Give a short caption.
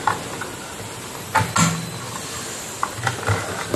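Scattered light clicks and taps of a small plastic gauge stepper motor being handled and set against an instrument-cluster circuit board.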